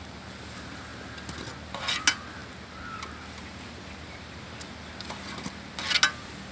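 A wire spider skimmer clinks against an aluminium plate as potato rings are tipped off it: a few sharp clinks in three short groups over a faint steady background.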